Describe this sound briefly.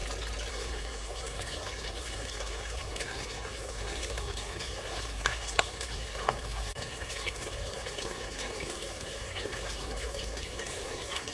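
Kitchen knife slicing a peeled luffa gourd into wedges over a plastic colander: soft cuts.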